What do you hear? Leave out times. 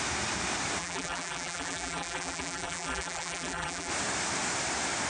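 Waterfall pouring: a steady, loud rush of falling water with no break or change.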